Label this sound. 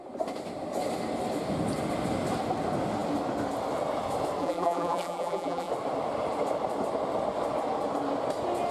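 train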